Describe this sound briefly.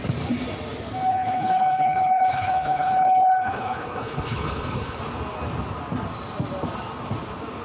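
Passenger train running on its rails with wheels clattering, its horn sounding three long blasts.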